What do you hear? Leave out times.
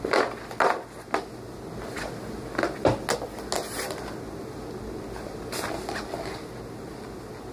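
Cardboard toy box and packaging being handled: rustling and scraping in short stretches.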